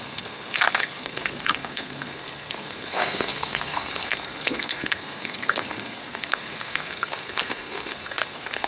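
Small waves lapping against a rocky shoreline, with scattered small clicks and splashes. About three seconds in, a brief hiss of about a second as a spinning rod is cast and line pays off the reel.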